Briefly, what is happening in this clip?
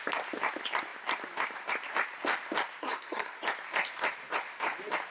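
Audience applauding.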